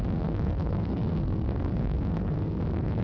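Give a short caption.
Jet engines of a Boeing 737-800, its CFM56-7B turbofans, at climb thrust, heard from inside the cabin as a steady, loud rushing drone during the climb-out after takeoff.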